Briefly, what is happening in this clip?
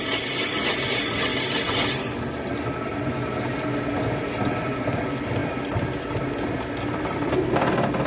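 Lathe running with a steady hum while a twist drill in the tailstock chuck bores into a spinning plastic blank.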